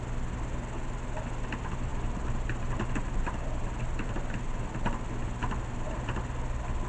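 Light, irregular clicks of typing on a keyboard, over a steady low hum.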